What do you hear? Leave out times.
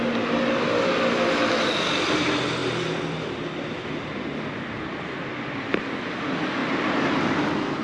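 Street traffic with several vehicles passing one after another.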